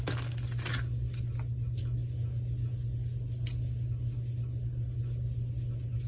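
A few soft clicks and taps of a knife cutting Velveeta cheese into cubes and of the cubes being handled, over a steady low hum.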